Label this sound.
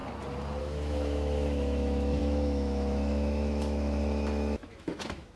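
rally car engine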